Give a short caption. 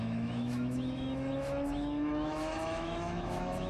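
Straight-piped Lamborghini Murcielago V12 accelerating hard away, its exhaust note rising steadily in pitch.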